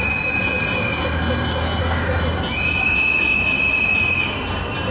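Many bicycle bells ringing together in long bursts, one dying away about a second in and another from near three seconds to about four and a half, over a low rumble.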